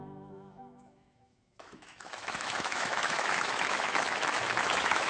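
A woman's sung note with vibrato fades out in the first second and a half. After a moment of silence, audience applause breaks out about two seconds in and goes on steadily.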